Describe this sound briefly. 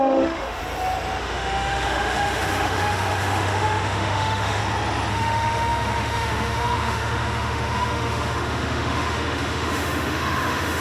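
V/Line N-class diesel locomotive hauling a passenger train. Its engine runs with a steady drone.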